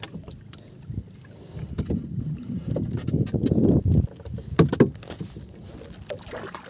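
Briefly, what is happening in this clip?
Water sloshing around a small outrigger boat's hull, with wind buffeting the microphone in slow surges.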